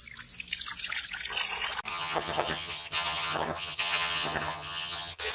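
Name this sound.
running water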